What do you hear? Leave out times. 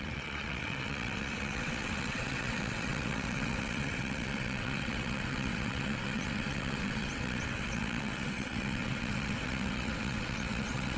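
Changfa CF866 combine harvester running steadily, its engine and working machinery making a continuous dense hum.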